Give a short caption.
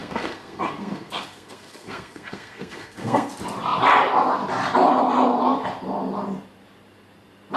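A beagle and an American cocker spaniel play-fighting, growling at each other amid rustling and scuffling on bedding.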